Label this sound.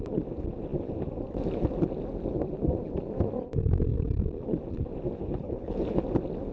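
underwater ambience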